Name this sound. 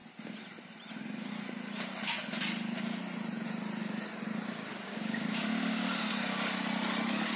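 farm machine engine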